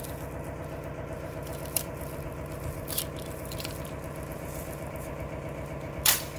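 An engine running at a steady idle, with a few sharp clicks and scrapes over it, the loudest click near the end.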